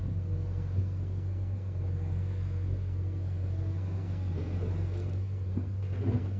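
A steady low mechanical hum, like a motor running, with a few faint short knocks, the clearest near the end.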